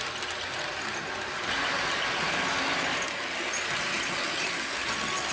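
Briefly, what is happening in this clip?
Bachmann HO scale model train running on its sectional track: a steady whir of the locomotive's small motor and gears, with fine ticking and rattling from the wheels on the rails.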